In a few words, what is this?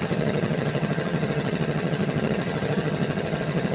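sawmill engine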